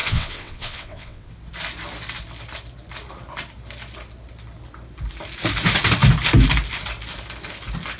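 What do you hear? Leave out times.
Dog chewing and tearing at a toy, making crinkling, crackling noises in irregular bouts.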